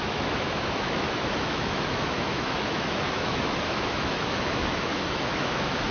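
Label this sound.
waterfall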